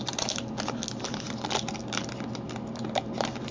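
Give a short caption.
A foil trading card pack wrapper crinkling and crackling as it is handled and torn open by hand. The crackling comes in quick runs.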